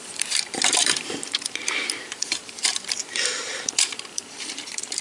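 Hard plastic parts of a Transformers Siege Springer action figure clicking and rubbing as it is worked through its transformation, tabs being pushed into slots. A cluster of clicks comes about a second in and a single sharp click about four seconds in, with lighter handling noise between.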